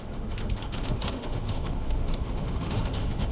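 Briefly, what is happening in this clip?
Golf cart driving over the grass: a steady low rumble from the running cart with many small rattles and clicks from its body and fittings.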